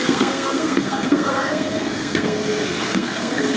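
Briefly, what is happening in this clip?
Water poured from a steel bowl into a large aluminium cooking pan over a wood fire, splashing over a steady hiss.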